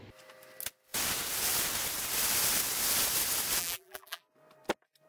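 A loud, steady hiss of rushing noise with no pitch to it, lasting about three seconds and starting and stopping abruptly. A few light clicks follow.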